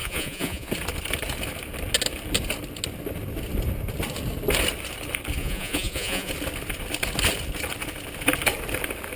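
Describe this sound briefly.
Mountain bike descending a rough, rocky trail, heard from a camera on the bike or rider: tyres crunching over loose stones, the bike rattling and knocking over every bump, and wind rumbling on the microphone.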